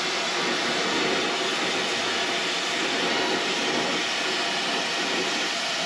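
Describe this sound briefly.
Plasma cutter torch hissing steadily as it cuts through rusted sheet-steel car floor pan.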